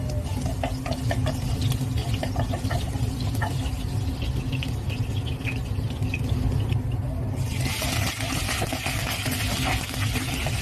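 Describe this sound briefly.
Oil crackling faintly in a hot nonstick frying pan.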